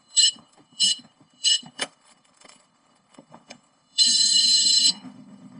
When you select the program on my dishwasher, there is this cool bip. A retro sci-fi vibe.